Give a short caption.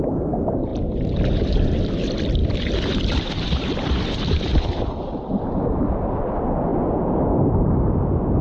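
Steady rumbling wind and water noise.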